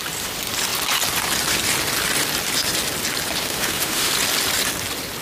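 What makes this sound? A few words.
rain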